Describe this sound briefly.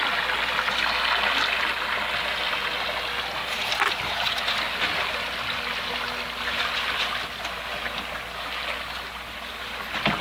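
A small flat-bottom boat under way on a pond: water splashing and lapping from its wake, with a faint steady motor hum that comes and goes.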